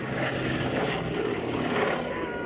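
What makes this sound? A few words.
aircraft engine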